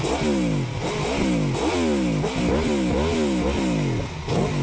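2018 Aprilia Tuono V4 1100 Factory's V4 engine, on its stock exhaust, revved in a series of quick throttle blips, each rising in pitch and falling back toward idle.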